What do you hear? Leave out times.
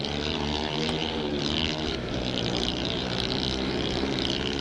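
Kawasaki KLX110 pit bike's small air-cooled four-stroke single-cylinder engine, heard from on board, revving up and dropping back again and again as the rider accelerates, shifts and backs off along the track.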